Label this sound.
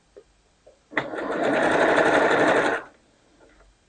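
sewing machine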